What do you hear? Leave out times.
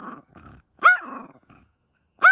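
An animal calling repeatedly.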